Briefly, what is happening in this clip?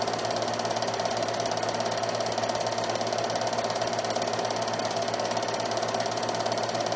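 Film projector running steadily, its motor and film-advance mechanism giving an even mechanical whir that does not change.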